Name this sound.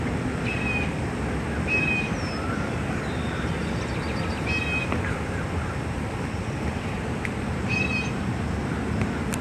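animal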